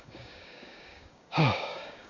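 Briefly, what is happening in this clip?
A man breathing hard through his nose and mouth while on foot.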